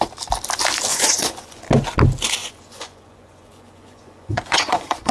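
Hands handling a cardboard trading-card box: rustling and clicks, two thumps about one and a half seconds in, a short lull, then sharp taps and crinkling near the end as the box is opened.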